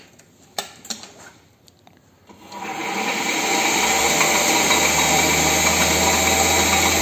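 A WM210V variable-speed bench lathe is switched on with a few clicks, then its motor and spindle run up about two and a half seconds in and carry on at a loud, steady high speed, turning the three-jaw chuck at about 1100–1200 rpm, near its maximum.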